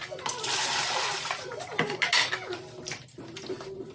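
Wet scalded chicken being plucked by hand over a tub of birds: a rush of wet, water-like noise for about a second, then a sharp knock about two seconds in, with small wet clicks and rustles around it.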